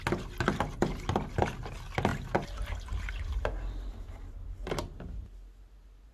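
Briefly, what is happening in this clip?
Water in a plastic tub being swished and stirred by hand.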